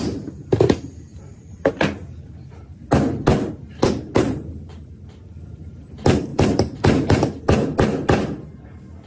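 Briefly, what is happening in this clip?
Hammer tapping a hollow hole punch through gasket sheet on a steel block: sharp metallic taps in quick bunches of two to five, with short pauses between as the punch is moved.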